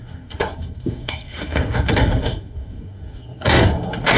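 Light metal clicks and scraping as a bolt is worked through the steel spring arm and its bracket on a Werner attic ladder, then two sharp metal clunks about half a second apart near the end.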